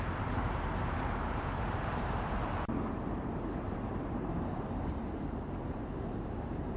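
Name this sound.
jet engine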